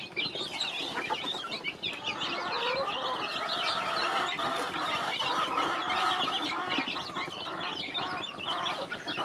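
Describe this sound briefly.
A flock of young chickens (chicks) peeping nonstop in a dense, high-pitched chorus as they crowd around their feed.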